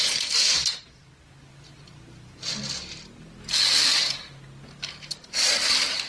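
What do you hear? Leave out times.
Laundry hangers and curtain hooks sliding along metal rails.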